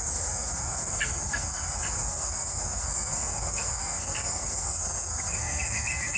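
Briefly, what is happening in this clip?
Steady high-pitched insect chorus, with a few short bird chirps.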